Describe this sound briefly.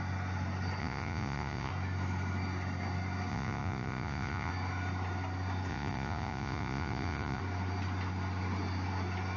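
Heavy diesel engines running steadily under load as a Wirtgen WR 240 soil recycler works the road, with the water tanker truck coupled ahead of it: a constant deep engine drone with faint steady high whines over it.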